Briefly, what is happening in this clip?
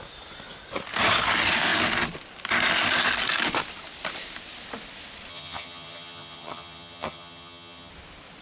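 Deep snow crunching and scraping as it is pushed through and walked on.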